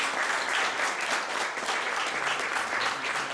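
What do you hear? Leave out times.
Audience applauding.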